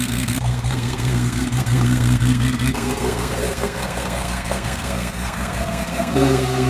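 A vehicle engine idling steadily.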